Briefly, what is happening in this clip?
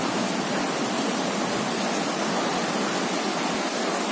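Rain pouring down steadily, a dense even hiss with no breaks.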